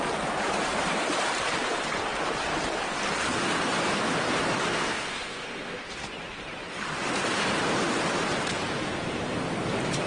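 Sea surf washing over a rocky shore, swelling and falling back about every three to four seconds.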